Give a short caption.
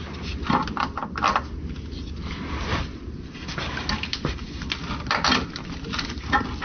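Scattered light metallic clicks, taps and knocks of a replacement starter motor and nearby parts being handled and worked into place by hand.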